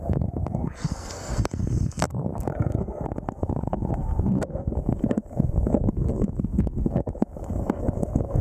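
Underwater sound picked up by a camera held below the surface: a low rumbling wash of moving water with frequent small clicks and crackles, and a brief rushing hiss about a second in.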